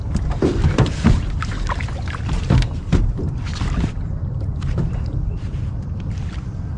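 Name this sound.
fish splashing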